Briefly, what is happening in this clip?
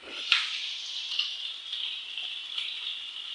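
Ginger-garlic paste sizzling in hot oil in an iron karahi on high flame.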